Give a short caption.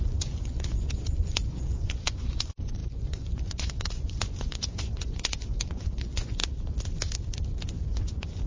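Wood fire crackling in a fireplace.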